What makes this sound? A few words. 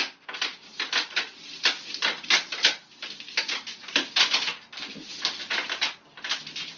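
mahjong tiles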